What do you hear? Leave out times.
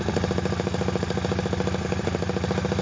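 Honda Monkey Z50 with a 178cc Takegawa four-valve single-cylinder engine running steadily at low speed.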